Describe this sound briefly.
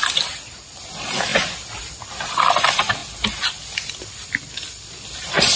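Irregular rustling and crackling of a cut oil palm frond being lifted and dragged through dry fallen fronds and undergrowth, with scattered snaps of leaves and stems.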